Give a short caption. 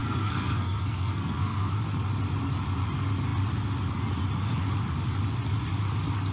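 Steady low rumble of distant road traffic, unchanging throughout, with a faint hiss of light rain over it.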